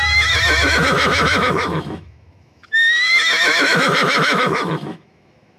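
Horse whinnying twice, the same call repeated after a short gap. Each call lasts about two seconds, starting with a high rising squeal and then shaking downward in pitch.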